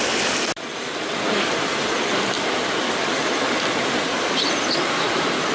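Steady frying sizzle from crickets cooking in a pan over a wood fire, with a few faint crackles. There is a brief break just under a second in.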